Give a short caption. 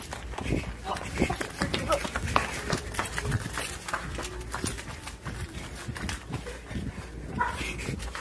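Footsteps on a hard floor mixed with the knocks and rubbing of a hand-held phone, an irregular run of soft clicks and thumps while walking.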